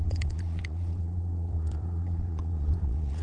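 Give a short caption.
Boat motor running steadily, a low hum.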